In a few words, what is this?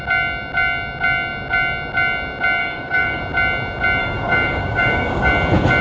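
railroad crossing bell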